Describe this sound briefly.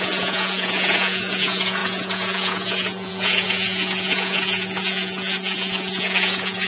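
Compressed-air blow gun hissing in long blasts, blowing loose dust off a car engine bay, with a steady low hum underneath.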